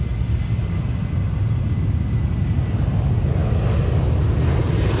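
Jet airliner engines: a steady low rumble that swells into a louder roar over the last couple of seconds as the aircraft comes closer.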